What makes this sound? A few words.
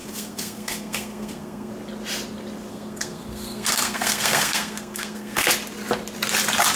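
cake wrapping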